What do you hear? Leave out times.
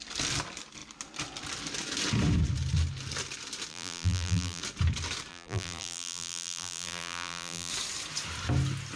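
Kitchen tap running into a stainless steel sink while green tomatoes are rinsed in a plastic colander. Many dull knocks come from the tomatoes and colander as they are handled.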